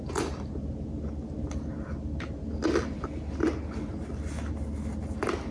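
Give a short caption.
A person chewing and crunching food close to the microphone, with irregular short crisp clicks of biting and mouth sounds.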